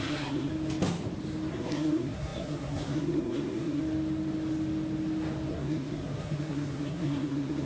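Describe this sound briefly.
Ferry's engines droning steadily, a constant low hum with a higher tone above it, heard from the open deck.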